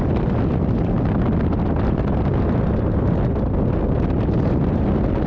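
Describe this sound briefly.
Steady rush of wind buffeting the microphone, with tyre and road noise from a car moving at highway speed.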